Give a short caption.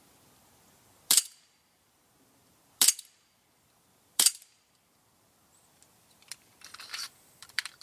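CO2-powered full-metal blowback airsoft Colt M1911A1 pistol firing.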